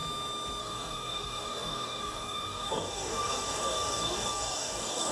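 Jet engine's external clamshell thrust reverser doors being stowed by their actuators, over a steady hum. There is a knock about three seconds in, a hiss while the doors swing shut, and a sharp clunk near the end as they close.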